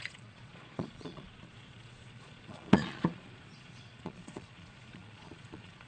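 Hands mixing and kneading rice flour in a stainless steel bowl: soft rubbing and scrunching of the flour, with scattered taps of fingers against the metal. The loudest knock comes about two and a half seconds in, with a second soon after.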